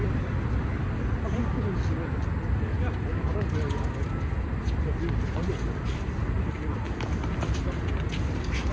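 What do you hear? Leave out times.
Futsal players' voices calling out over a steady low background rumble.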